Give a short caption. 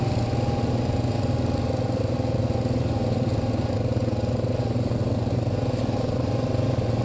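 Honda Rancher 420 ATV's single-cylinder four-stroke engine running steadily at an even trail speed, with no revving, heard close up from the handlebars.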